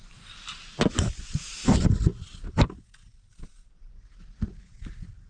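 Apples being peeled, cut and eaten with small knives over plates: scattered sharp clicks and knocks, most of them between about a half and two and a half seconds in, then a few lighter taps.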